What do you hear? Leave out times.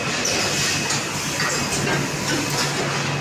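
Water-bottle packaging line machinery running: a steady mechanical hum and hiss with irregular clicks and knocks.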